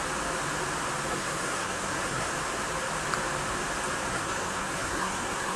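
Steady hiss of background room noise with no distinct event, and one faint tick about three and a half seconds in.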